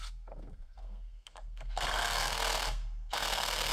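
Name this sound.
power drill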